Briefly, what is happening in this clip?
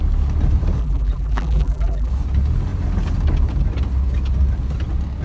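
A four-wheel-drive vehicle driving slowly over a rough, muddy track, a heavy low rumble of engine and ground noise.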